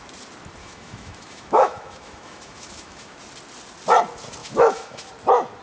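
Nova Scotia Duck Tolling Retriever barking at the sheet-draped 'ghost' figures. There is one sharp bark about two seconds in, then three more in quick succession, a little over half a second apart, near the end.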